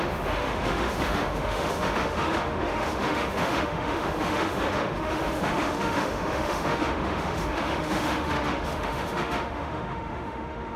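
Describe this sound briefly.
Sydney Trains electric suburban train running on a viaduct, wheels clicking over the rail.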